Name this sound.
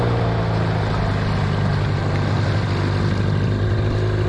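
outboard motor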